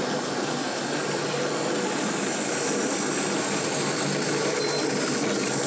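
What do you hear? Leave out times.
Model train running on its track.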